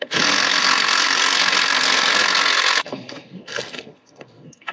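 Power drill running for nearly three seconds, drilling out a hole in the car's trunk floor, then stopping abruptly. Light clicks and knocks come before and after it.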